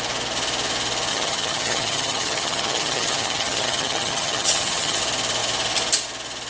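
Film projector running with a steady mechanical whirr, a rapid flutter and a low mains hum. A faint click comes about four and a half seconds in, then a sharper click about five and a half seconds in, after which the running noise drops and is quieter.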